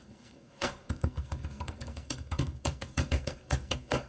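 Hands patting and pressing homemade slime flat on a wooden tabletop: quick, irregular taps and clicks beginning about a second in, a few of them louder.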